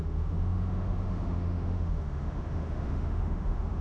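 Cabin sound of a 2024 Cadillac CT5 pulling away from a stop: a steady low engine hum, stronger in the first couple of seconds, under road and wind noise coming in through the open sunroof.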